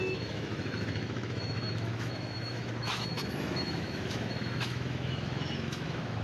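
Busy street traffic: a steady engine drone from motorcycles and cars, with a few short sharp clicks.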